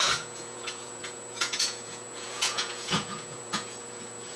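Sharp clicks and knocks as a crossbow pistol's bow limb and mounting parts are handled and fitted to the stock by hand: two at the start, the second the loudest, then a scattered handful up to about four seconds in.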